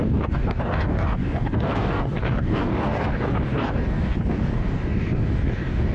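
Heavy wind noise on a helmet- or body-mounted GoPro microphone from riding an electric scooter at around 37 mph, a steady rush broken by constant gusty buffeting.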